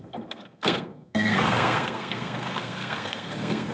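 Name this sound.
car door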